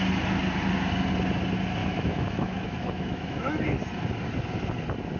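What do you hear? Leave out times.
A small vehicle engine running steadily as it drives along a street, with road noise.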